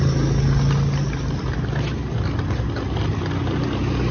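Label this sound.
street traffic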